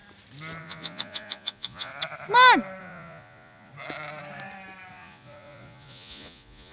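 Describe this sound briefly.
Sheep bleating repeatedly: several wavering bleats.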